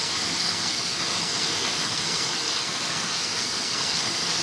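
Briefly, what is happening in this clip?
Diesel-driven multifunction hammer mill running at speed while milling material to powder: a loud, steady machine sound with a strong high hiss.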